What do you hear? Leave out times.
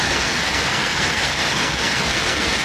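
A steady rushing hiss of noise, like static or falling water.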